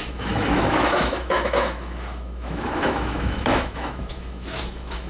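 Metal cutlery handled at the kitchen counter: a string of sharp clinks and rattles, with a stretch of scraping and rustling in the first half.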